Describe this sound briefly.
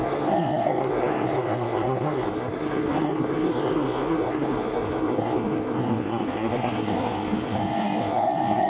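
Electric train running on rails: a steady rumble with a motor whine that falls slowly in pitch.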